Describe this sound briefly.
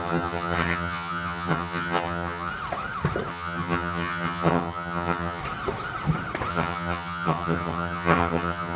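Emergency vehicle siren in a rapid, steady warble, with sharp cracks and pops from the burning timber shophouses scattered throughout.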